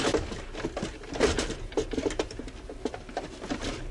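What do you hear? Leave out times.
Irregular clicks, taps and rattles of the metal and plastic parts of an Admiral suitcase record player's changer mechanism, tonearm and turntable, being handled and worked loose by hand. They come in several quick clusters.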